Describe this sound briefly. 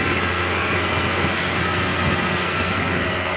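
A fishing boat's engine running steadily, a continuous low hum with overtones.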